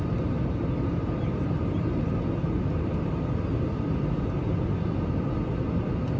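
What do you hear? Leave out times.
Airbus A320 cabin noise on the landing approach, heard inside the cabin over the wing.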